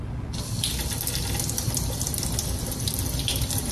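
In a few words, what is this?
kitchen faucet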